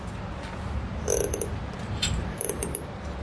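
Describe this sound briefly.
Metal F-clamps being fitted and tightened along a boat's hull-to-deck join.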